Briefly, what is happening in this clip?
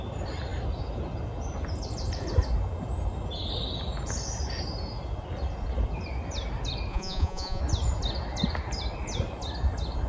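Songbirds singing: a string of short songs and quick trills, one after another, over a steady low rumble.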